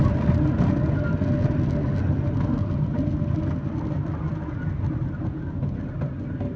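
Bamboo train (norry) running along its rails: a steady low rumble of the wheels and track that slowly gets quieter as it slows toward its stop.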